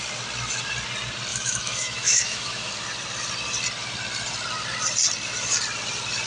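Two Holland farm tractors' diesel engines running steadily together under load as they haul a heavily loaded sugarcane trolley, a low, even drone. Two brief sharp clicks sound over it, a little over two seconds in and about five seconds in.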